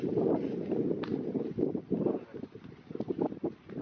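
Wind buffeting the microphone: an irregular low rumble that swells and drops in gusts.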